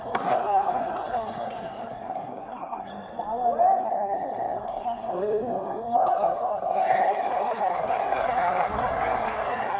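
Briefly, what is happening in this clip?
A badminton doubles rally: players' court shoes give short, high squeaks on the floor, and rackets make sharp clicks striking the shuttlecock.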